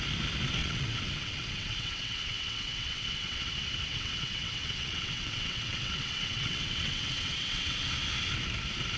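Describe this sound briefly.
Triumph Tiger 900's three-cylinder engine running as the motorcycle is ridden along at a fairly steady speed, a steady whine over a low rumble, its pitch rising and falling slightly with the throttle.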